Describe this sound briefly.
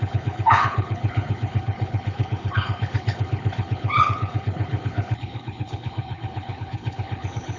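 Suzuki Smash 115's single-cylinder four-stroke engine idling steadily, a fast even low pulsing.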